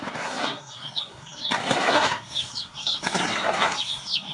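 Small birds chirping in many quick high peeps, over several short bursts of rustling noise.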